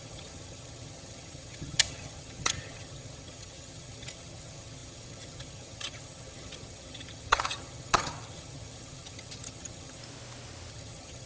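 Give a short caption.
Small plastic and metal parts of a Canon Rebel DSLR body being pried at and handled with a small tool: scattered light clicks and short scrapes, in a few clusters, over a faint steady hum.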